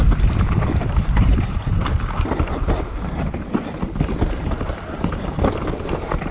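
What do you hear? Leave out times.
Mountain bike riding down a dirt and rock singletrack: wind buffeting the camera microphone over the tyres rolling on dirt and stones and the bike rattling over bumps.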